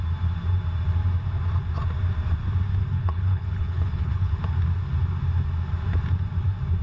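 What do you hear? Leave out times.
Cockpit noise of an RAF Eurofighter Typhoon rolling along the runway: a steady low rumble of engine and airframe with a faint steady whine above it.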